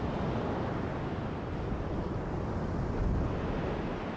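Wind buffeting the microphone over the steady wash of surf, with a stronger low gust about three seconds in.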